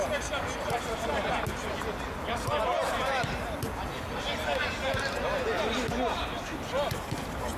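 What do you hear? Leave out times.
A football being kicked several times in play, each kick a short sharp knock, while players shout and call to one another across the pitch.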